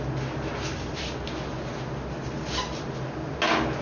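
Steady low hum of room equipment, with a brief knock just before the end.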